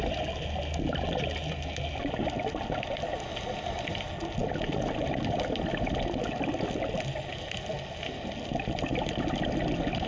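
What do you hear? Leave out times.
Scuba regulator breathing underwater.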